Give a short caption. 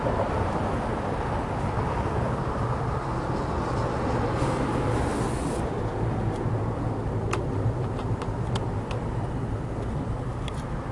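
BNSF GE Dash 9-44CW diesel-electric locomotives passing at low speed, their engines running with a steady low drone that slowly fades.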